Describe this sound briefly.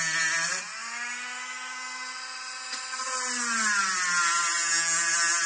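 Cordless Dremel rotary tool grinding metal chassis plate to lengthen the motor-mount screw holes. In loud passes the motor whine drops in pitch under load with a gritty grinding hiss.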